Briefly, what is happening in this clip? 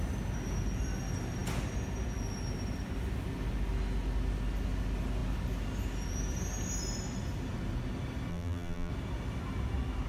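Alstom Metropolis C830 metro train pulling into the platform and slowing to a stop.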